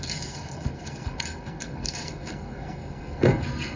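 Old Bay seasoning shaken from its shaker can onto salmon in a foil-lined pan: faint, light crackling patter. A single sharp knock about three and a half seconds in, the loudest sound.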